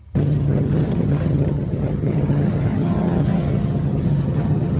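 Outdoor crowd sound recorded on a handheld phone, swamped by heavy wind buffeting on the microphone; it cuts in abruptly about a third of a second in, with faint voices under the rumble.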